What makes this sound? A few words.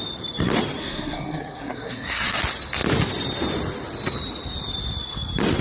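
fireworks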